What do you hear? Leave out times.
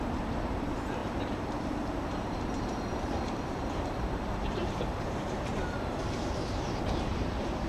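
Steady outdoor city traffic noise.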